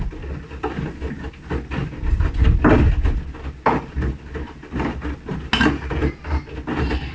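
Bosch front-loading washing machine in a wash cycle: the drum turning and wet laundry tumbling with water sloshing, in uneven swells, over a low steady hum.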